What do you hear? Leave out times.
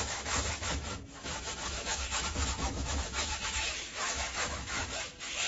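A wide flat paintbrush scrubbing paint across a stretched canvas: long stretches of scratchy rubbing, broken by a few short pauses between strokes.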